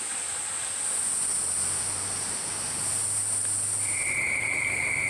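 Rainforest insects droning: a steady high-pitched buzz that swells twice, joined about three and a half seconds in by a second, lower steady whine.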